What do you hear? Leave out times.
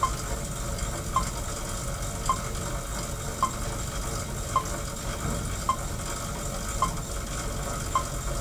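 Monark cycle ergometer pedalled at an easy recovery pace: a steady whirring hiss from the flywheel running under its friction belt.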